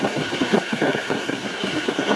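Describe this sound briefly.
DB Regio regional train slowing into a station, heard from inside the carriage.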